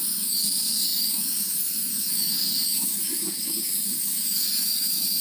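Handheld torch flame hissing steadily as it is passed over wet acrylic paint to bring up lacing and cells, then cutting off suddenly near the end.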